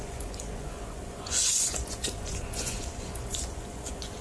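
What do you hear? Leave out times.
A person chewing a mouthful of sauced instant noodles close to the microphone, with scattered sharp clicks of a metal spoon against the plate, over a low steady hum.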